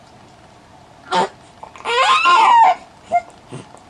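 One-month-old baby crying with a pacifier in her mouth: a short cry about one and a half seconds in, then a longer, louder cry that wavers up and down in pitch, a fussy baby who won't settle back to sleep.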